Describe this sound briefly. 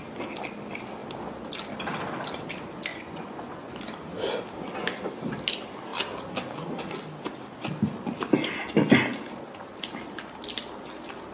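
Close-up sounds of a person eating fried fish and fried rice by hand: biting and chewing.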